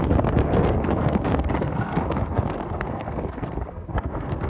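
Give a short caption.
Wind buffeting the microphone on the open deck of a moving passenger ship, rising and falling in gusts, over the rush of water along the hull.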